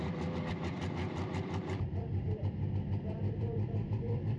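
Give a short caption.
Turbocharged diesel engine of a pro stock pulling tractor running loud, with a dense rapid pulsing.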